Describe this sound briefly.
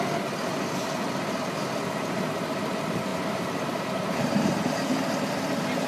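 Tractor engine running steadily while a raised tipping trailer empties its bulk load, a continuous mechanical running noise with a steady hum.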